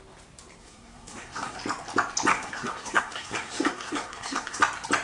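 Young Jindo-mix dog lapping wetly and quickly from a stainless steel bowl, about four laps a second, starting a second or so in.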